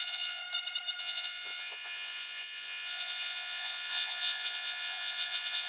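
Dremel rotary tool running with a high-pitched whine as its bit bores out plastic rivets in an instrument cluster housing. The pitch steps up slightly about one and a half seconds in.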